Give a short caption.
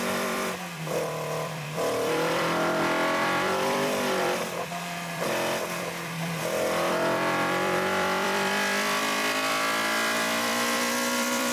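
Racing car engine heard from on board in an open cockpit, its pitch climbing steadily under full throttle.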